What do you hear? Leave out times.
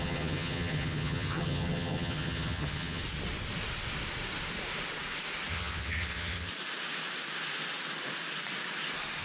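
Steady outdoor hiss on a body-worn microphone.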